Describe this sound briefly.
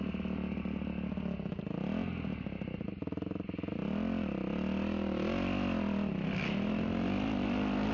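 Dirt bike engine revving up and down, its pitch rising and falling again and again as the rider accelerates, shifts and backs off along a dirt track.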